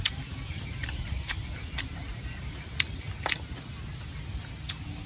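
Close-miked eating of Khmer rice noodles: about seven irregular sharp clicks and smacks from chewing, over a steady low rumble.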